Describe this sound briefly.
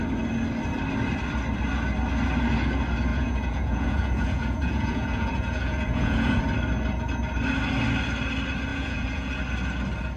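Diesel locomotive engine idling with a steady low rumble while the locomotive is turned on a railway turntable.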